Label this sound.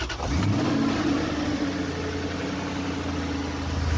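boat engine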